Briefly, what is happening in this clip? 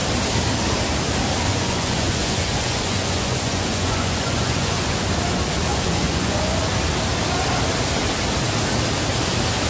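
Waterfall rushing.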